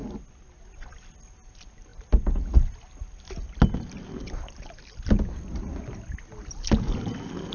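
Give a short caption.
Kayak paddle strokes: the blade dipping into river water.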